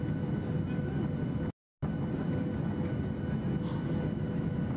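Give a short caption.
Cabin noise of a Boeing 737-800 on final approach, heard from a window seat beside the engine.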